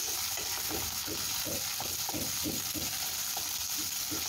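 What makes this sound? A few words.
frying food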